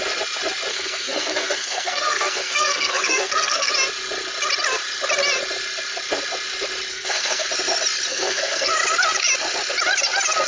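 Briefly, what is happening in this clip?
Steady hiss and hum of a compressed-air spray-painting rig running, with wavering chirps coming and going over it.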